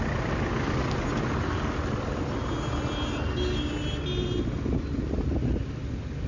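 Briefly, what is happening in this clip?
Road vehicle noise while riding a motorized two-wheeler along a busy road with trucks in traffic, a steady rumbling haze.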